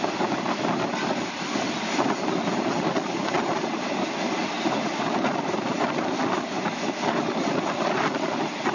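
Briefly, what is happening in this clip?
Passenger train running through a long rail tunnel, heard from inside the carriage: a steady, dense rumble of the wheels on the rails, closed in by the tunnel.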